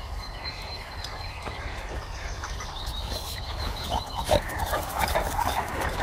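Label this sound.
dog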